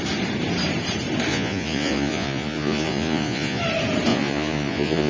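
BRNA bogie flat wagons loaded with rails rolling past, their wheels running steadily on the track.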